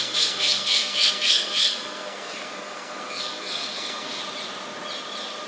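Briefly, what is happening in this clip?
Rose-ringed parakeets squawking.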